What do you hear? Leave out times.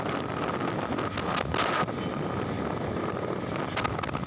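Wind rushing over the microphone of a moving motorcycle, with its engine running underneath.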